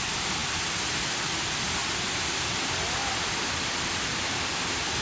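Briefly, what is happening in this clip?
Waterfall water rushing steadily: an even, unbroken hiss.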